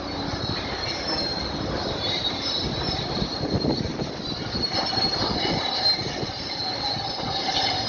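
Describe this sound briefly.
Crawler bulldozer on the move: its steel tracks squeal steadily and high-pitched, with occasional clanks, over the rumble of the diesel engine.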